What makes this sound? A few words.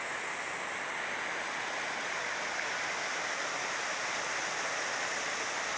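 water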